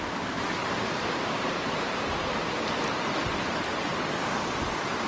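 River rapids: the steady rush of whitewater over rocks, with water moving close around the kayak.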